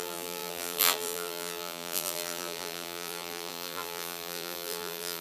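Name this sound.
metal rod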